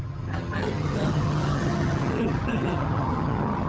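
A motor vehicle's engine running, a steady low hum that swells over the first second and then holds, with faint voices over it.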